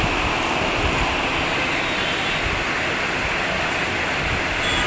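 Steady, even background noise, a continuous rush with no distinct events.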